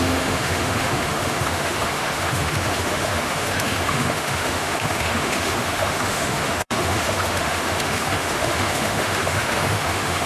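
Steady trickle of running water, cut off for an instant by a short gap of silence a little past the middle.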